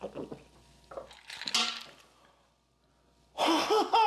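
Light clinking of cutlery and dishes, then about three and a half seconds in a man lets out a loud, long, wavering wordless exclamation after a gulp of a strong drink.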